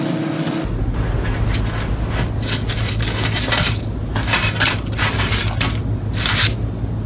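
Baking parchment crinkling and the crisp breadcrumb crust of baked cutlets crackling as a hand handles them on a baking tray, in several short rustling bursts.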